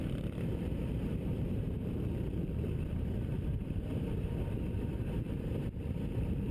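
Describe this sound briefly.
Single-cylinder four-stroke enduro motorcycle engine running steadily at speed on a dirt track, heard from a camera mounted on the bike itself.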